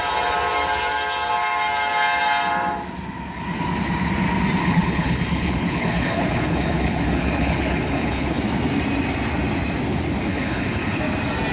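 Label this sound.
freight train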